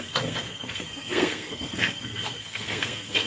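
Scattered soft rustles and knocks from handling in a sow's farrowing pen, over a steady high insect trill.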